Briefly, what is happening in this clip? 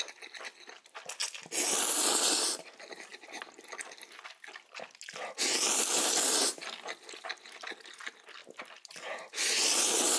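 A person slurping instant ramen noodles from chopsticks.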